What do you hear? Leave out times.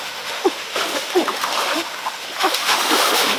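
Hands splashing and sloshing among stones in a shallow stream, with water trickling over the rocks.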